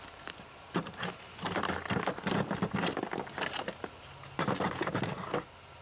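Cured mortar being chipped and broken out of the ribbed underside of a plastic shower base with a hand tool: bursts of sharp knocks and cracking as chunks break loose, with short pauses, the busiest stretch in the middle.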